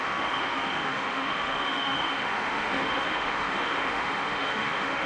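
Tobu 30000 series electric train heard from inside a motor car as it runs between stations: a steady rush of wheel and rail noise. A faint, high, steady whine comes in about half a second in and holds.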